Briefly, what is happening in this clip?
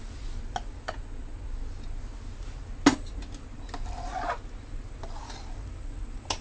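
Steel kitchen utensils clinking and scraping: a spoon knocking against a steel mixer jar and pot while thick date-jaggery chutney is scraped out. The taps come irregularly.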